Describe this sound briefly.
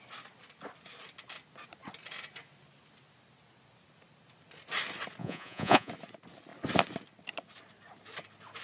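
Thumps and rattles of a trampoline mat as a person lands on it doing handstands and flips, picked up by a camera lying on the mat.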